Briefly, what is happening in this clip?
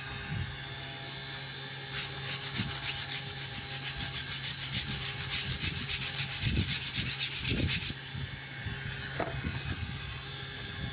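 Homemade CNC router's spindle motor running steadily, its bit cutting into fibreboard with a rapid rasping.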